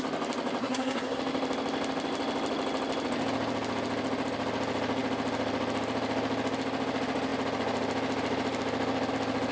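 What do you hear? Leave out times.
Brother NQ470 domestic sewing machine running steadily at speed while free-motion quilting.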